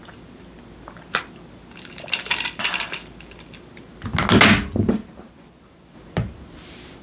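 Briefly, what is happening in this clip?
Apple Pencil tip tapping and scratching on an iPad's glass screen, in many small ticks.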